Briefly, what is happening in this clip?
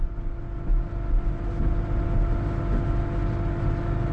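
Electric VDL Citea city bus driving, heard from inside.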